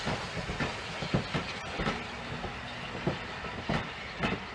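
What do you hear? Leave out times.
Passenger coaches clattering past, their wheels clicking over the rail joints.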